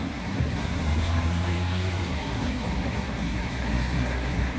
Sound effects > Vehicles
Car driving in Tampere. Recorded with iphone in fall, humid weather.
auto, car, city, field-recording, street, traffic